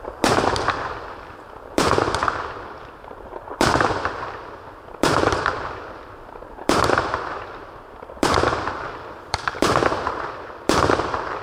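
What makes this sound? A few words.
fireworks cake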